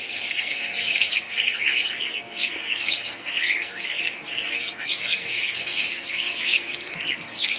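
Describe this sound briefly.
A colony of cockatiels chirping and chattering continuously, many calls overlapping into a steady din.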